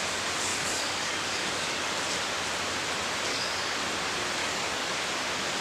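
Steady outdoor background hiss in the woods, with a few faint, short, high chirps.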